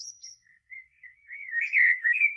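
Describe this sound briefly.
Small bird chirping and singing: a few short chirps.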